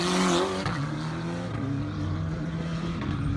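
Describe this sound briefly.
Turbocharged rally car engines, among them a Ford Escort RS Cosworth and a Skoda Fabia R5, revving at a stage start.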